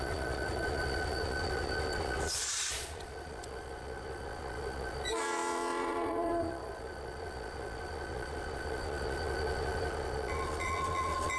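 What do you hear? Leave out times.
EMD GP30 diesel locomotive, with its 16-cylinder 567 engine running steadily.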